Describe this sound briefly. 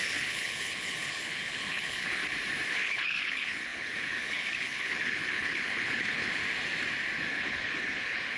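Steady rushing wind noise on a motorcycle rider's helmet camera while riding through traffic, with the bike and surrounding vehicles under it.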